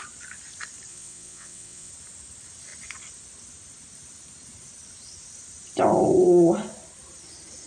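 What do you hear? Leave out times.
A few light clicks of a hard plastic capsule being handled and popped open.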